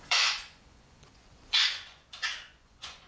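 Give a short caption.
African grey parrot making a string of short, sharp noises (clicks, squawks and mimicked coughs).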